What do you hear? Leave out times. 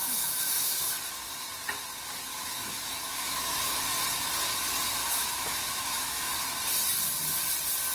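Large sawmill band saw running and cutting a mahogany log into planks: a steady high hiss of the blade through the wood under a constant machine hum.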